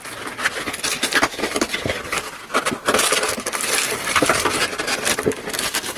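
Cardboard trading-card display box being slid out of its sleeve and folded into shape: a run of small scrapes, taps and crinkles of card.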